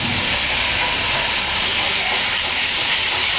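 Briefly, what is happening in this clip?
NSW C36-class steam locomotive 3642 working hard up a grade as it approaches, heard before it comes into view: a steady rumble and hiss with no distinct beat.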